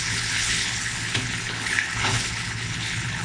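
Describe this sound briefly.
Udon noodles with kimchi and sauce sizzling in a frying pan as they are stir-fried with a metal slotted spatula.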